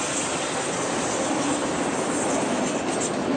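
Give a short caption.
Freight cars of a mixed manifest train rolling past: a steady, loud rumble of steel wheels on the rails.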